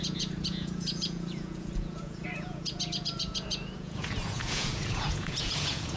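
Background birdsong: a small bird calling in quick runs of short high chirps, several times, over a steady low hum. About four seconds in, the hum stops and the sound turns to rustling and scuffing.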